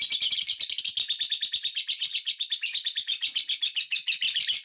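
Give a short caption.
Lovebird giving its long 'ngekek' chatter.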